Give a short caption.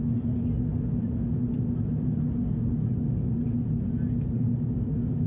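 Steady cabin noise of a Boeing 787-9 in flight: the rumble of its GEnx-1B turbofans and the airflow over the fuselage, with a constant low hum running through it.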